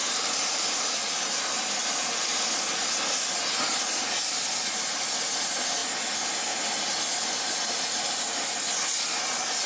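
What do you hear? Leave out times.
Rosebud torch tip burning oxyhydrogen (HHO) gas with its valve open all the way: the flame makes a steady hiss.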